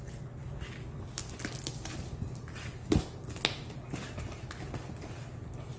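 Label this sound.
slime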